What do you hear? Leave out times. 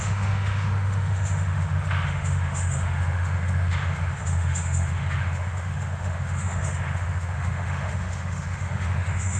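Bulldozers' diesel engines running: a steady low drone that swells and eases, with short sharp sounds now and then.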